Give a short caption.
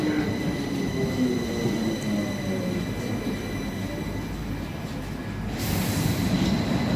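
Stockholm metro train running past.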